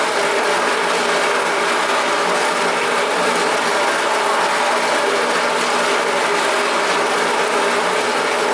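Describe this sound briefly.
Trepanning machine running: a meniscus glass mirror blank turns under a weighted steel ring tool, with 46-grit silicon carbide slurry grinding between steel and glass. The grinding is steady and unbroken, with a constant hum underneath.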